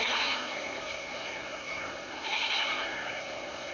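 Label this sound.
goat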